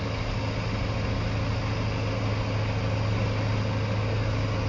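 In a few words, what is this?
diesel engine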